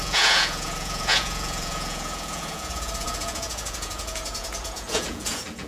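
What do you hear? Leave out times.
MGB GT's four-cylinder engine running as the car is driven forward and back, its clutch just freed but gear selection still difficult.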